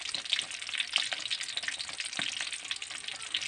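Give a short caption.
Milkfish frying in hot oil in a wok.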